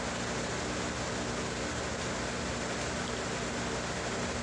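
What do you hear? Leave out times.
Steady rushing air noise with a low, even hum underneath from grow-room fans and ventilation, unchanging throughout.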